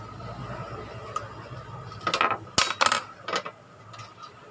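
Small metal hand tools clicking and clinking against a scooter's throttle body as the auto choke is unfastened, with a short run of louder clattering knocks a little past halfway.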